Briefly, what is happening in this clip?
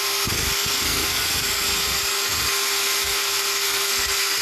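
Handheld power drill starting up and running steadily with a constant whine, its bit drilling out the head of a clutch basket rivet.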